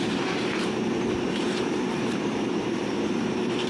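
Steady low room hum with a few faint rustles and slides of paper sticker sheets being shuffled by hand.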